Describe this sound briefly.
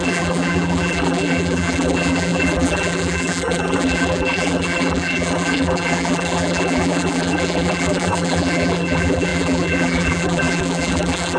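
Double-stack intermodal container cars of a freight train rolling past, steel wheels running on the rails in a steady rumble, with a thin, steady high whine over it.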